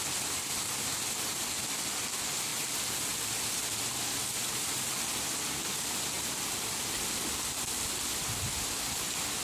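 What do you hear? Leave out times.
Torrential rain falling steadily on pavement and grass, a constant even hiss.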